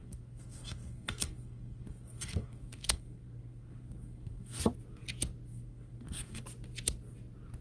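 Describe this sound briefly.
Tarot cards being flipped through one at a time in the hand, each card slid off the stack with a faint, sharp snap in an irregular run. A steady low hum lies underneath.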